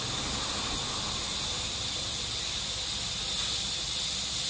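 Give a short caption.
Compressed air hissing steadily from an air hose chuck as a large JCB tyre is inflated on its rim.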